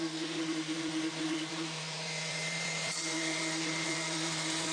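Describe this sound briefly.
A small motor running steadily: a constant hum with a higher tone that drops out and returns, and a hiss over it.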